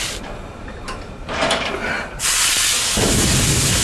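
Squirrel joints sizzling as they are seared in a hot frying pan; the sizzle drops quieter for about two seconds, with a few small clicks, and comes back loud about two and a half seconds in.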